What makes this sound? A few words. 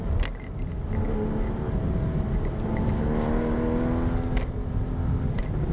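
car engine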